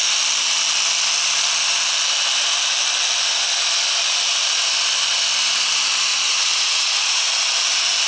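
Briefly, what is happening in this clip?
SPTA 15 mm dual-action polisher running steadily with a foam pad on car paint: a steady high-pitched motor whine.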